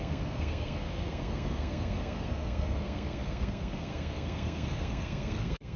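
Steady road-traffic rumble from passing buses, trucks and cars, dropping out for an instant near the end.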